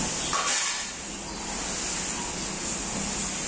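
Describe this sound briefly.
A wet cloth wiped across a concrete floor, with a few soft swishes over a steady hiss.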